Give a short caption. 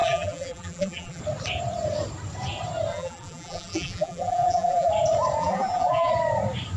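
A bird cooing in a run of short notes that mostly fall in pitch, some held longer, with faint chirps of other small birds.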